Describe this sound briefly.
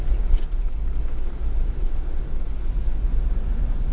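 Steady low rumble of a camper van on the move, heard inside the cab: engine, tyre and road noise.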